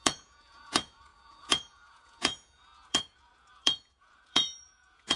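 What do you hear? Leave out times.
Hand hammer striking a hot railroad spike on a small anvil, forging it into a knife blade.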